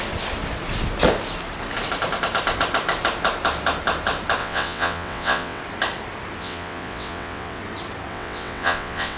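A bird calling: a short, high, falling chirp repeated about twice a second, over a fast ticking, with a single knock about a second in.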